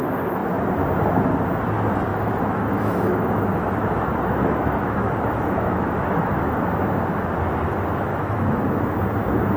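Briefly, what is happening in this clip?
Distant, steady roar of a Boeing 747-8 freighter's four GEnx turbofan engines at takeoff thrust as the jet lifts off and climbs.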